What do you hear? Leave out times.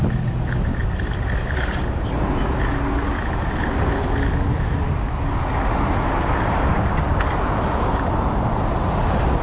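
Steady wind noise on the microphone of a moving electric scooter, with city street traffic mixed in.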